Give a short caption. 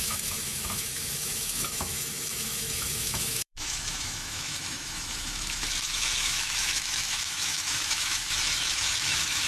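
Carrot sticks sautéing in olive oil in a non-stick frying pan, a steady sizzle, with a silicone spatula stirring them through the pan.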